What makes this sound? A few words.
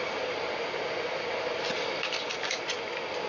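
background noise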